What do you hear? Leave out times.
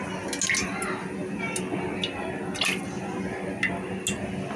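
Cooking oil poured from a metal ladle into an aluminium pressure cooker: faint scattered drips and light clicks of the ladle against the pot, over a steady low hum.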